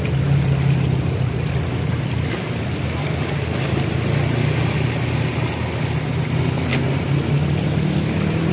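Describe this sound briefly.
A boat engine hums steadily.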